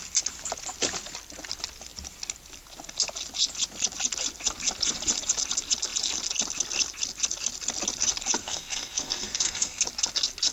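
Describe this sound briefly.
Two goat kids sucking milk from bottle teats.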